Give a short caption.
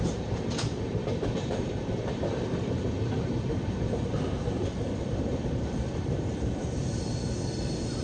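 Passenger train running, heard from an open coach doorway: a steady rumble of wheels on rails with wind noise.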